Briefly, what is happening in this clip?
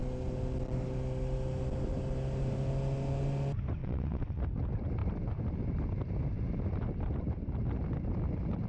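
Motorcycle riding noise from a bike-mounted camera.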